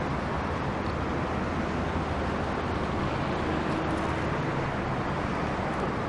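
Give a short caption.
Road traffic: cars driving past at a roundabout, a steady wash of engine and tyre noise.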